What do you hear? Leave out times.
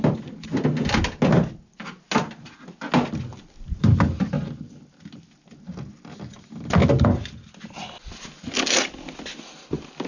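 Fishing gear being handled: a white plastic crate and kayak equipment bumped and shifted, giving irregular knocks and thumps with scraping and rustling between.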